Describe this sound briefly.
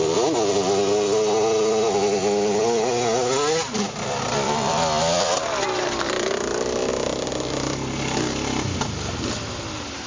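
Dirt bike engines revving unevenly under load as the bikes push through water, their pitch rising and falling.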